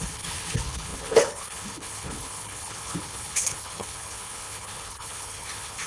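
Sliced onions frying in hot oil in a pot: a steady sizzling hiss with scattered small crackles and pops, and one louder click about one and a half seconds in.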